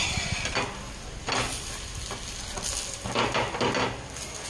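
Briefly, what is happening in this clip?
Flatbread frying in oil on a flat griddle, with a steady sizzle under about eight short scrapes and knocks of a spatula pressing it and turning it over on the griddle.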